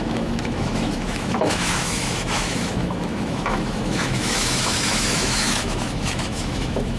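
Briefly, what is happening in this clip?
Cloth rubbing and wiping over an electric scooter hub motor's stator.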